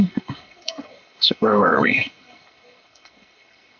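Two brief stretches of a person's voice, one at the start and one about two seconds in, with a few small sharp clicks between them.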